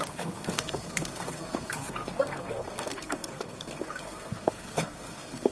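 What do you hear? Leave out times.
Footsteps of a man walking slowly on a stone-paved alley.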